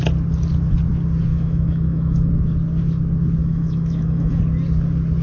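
Steady low background rumble, with a short sharp rustle right at the start and faint scattered clicks and rustles as a small tilapia is held and unhooked by hand.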